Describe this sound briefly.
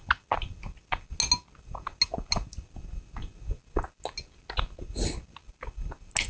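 Close-miked eating sounds: chopsticks clicking and scraping against a glass sauce bowl, with wet chewing between them.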